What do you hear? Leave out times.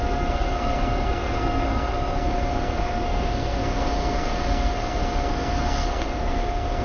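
Frac blender machinery running in a steady loud drone, heard from inside the blender's operator cab, with a constant whine held over the rumble.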